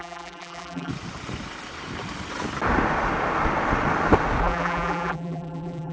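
A car on the road: low engine and road rumble, turning into a louder even hiss of tyre and wind noise about two and a half seconds in, which gives way abruptly to a steadier low engine hum about two and a half seconds later.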